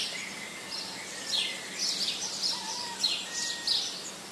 Trento, Villamontagna - Sunrise on my balcony
Villamontagna Trentino, Italy